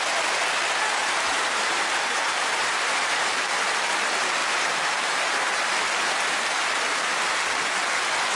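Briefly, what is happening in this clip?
Large concert audience applauding steadily as a dense, even clatter of clapping.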